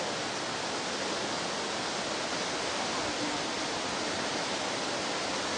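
Waterfall cascades pouring into a plunge pool: a steady rush of falling water.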